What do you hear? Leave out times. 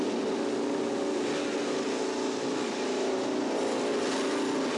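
Race motorcycle engine running at a fast, steady idle.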